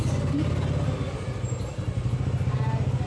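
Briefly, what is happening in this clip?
An engine running.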